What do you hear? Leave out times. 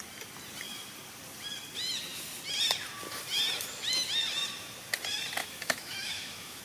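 Many short, high-pitched chirping animal calls in quick runs, with a few sharp clicks among them.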